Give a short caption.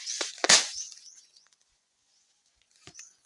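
Leafy bamboo and undergrowth rustling and being pushed through, with three sharp snapping cracks.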